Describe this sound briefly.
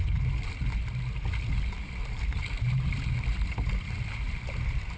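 Wind buffeting the microphone of a GoPro mounted on a racing canoe under way, an uneven low rumble, with water noise from the moving canoe beneath it.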